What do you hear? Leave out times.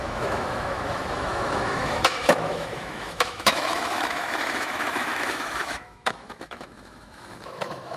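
Skateboard wheels rolling over concrete and pavement in several separate runs, broken by sharp pops and clacks of the board as tricks are popped and landed.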